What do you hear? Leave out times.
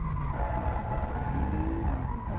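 Turbocharged BMW M50B30 straight-six in a drift-built Ford Scorpio, heard from inside the cabin, revving up and down over and over through a run of drifts, with tyres skidding on the track.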